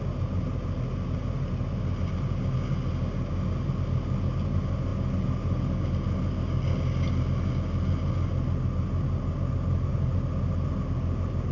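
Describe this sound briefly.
Off-road 4x4 engines running steadily.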